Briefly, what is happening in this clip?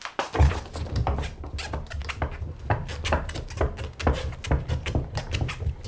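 Clicking, clattering and rustling of plastic and metal as a car cabin blower motor is handled and clamped in a bench vise.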